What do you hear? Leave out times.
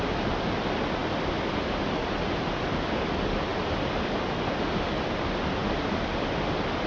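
Waterfall cascading over rocks: a steady, unchanging rush of falling water.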